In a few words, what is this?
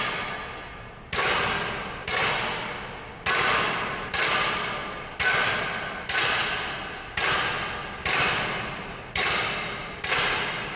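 hammer and anvil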